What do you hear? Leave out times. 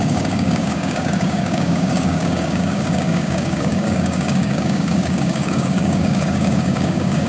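Super Gas drag car's engine idling steadily at the starting line.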